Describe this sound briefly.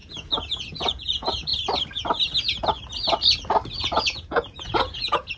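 A brood of baby chicks peeping: many high-pitched peeps overlapping without a break. Under them.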